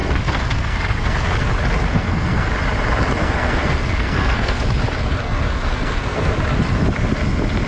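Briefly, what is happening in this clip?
Wind rushing steadily over the microphone of a mountain biker riding downhill on a gravel singletrack, with the tyres crunching over loose stones and the bike rattling.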